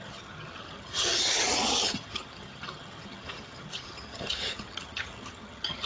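A loud slurp of spicy instant noodles lasting about a second, followed by quieter chewing with small clicks and smacks.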